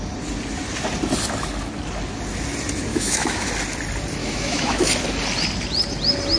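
Steady low outdoor rumble and hiss, with a small bird chirping a quick series of five short falling notes about five and a half seconds in.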